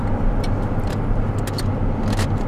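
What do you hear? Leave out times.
Road and engine noise heard from inside a moving car, with scattered sharp ticks.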